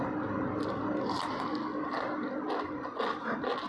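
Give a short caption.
Close-up eating sounds: chewing with sharp, irregular crunchy clicks, and fingers scraping and gathering rice on a plate.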